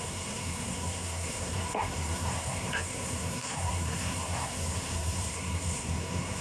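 Noodles and bean sprouts frying in a nonstick wok, sizzling as a spatula stirs and tosses them, over a steady low hum. A single sharp knock about one and a half seconds in, with a few lighter clicks of the spatula after it.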